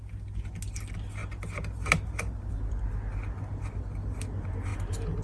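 Small screwdriver working tiny Phillips screws in the plastic back of a Mitex General Xtreme handheld radio: faint scattered clicks and scrapes, with one sharper click about two seconds in, over a low steady hum.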